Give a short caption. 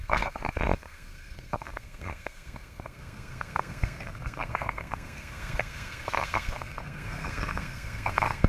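Skis sliding and carving over snow during a downhill run, with wind rushing over the microphone.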